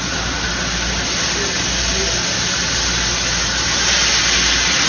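Food sizzling on a hibachi griddle: a steady hiss over a low rumble, growing louder about four seconds in.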